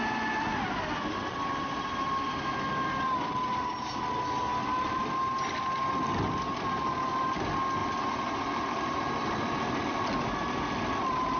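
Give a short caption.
2010 DaDee Scorpion side-loading garbage truck running as it drives up.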